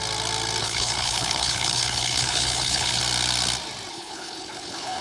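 Fiat 640 tractor's diesel engine running steadily under load. The sound cuts off abruptly about three and a half seconds in, leaving something quieter.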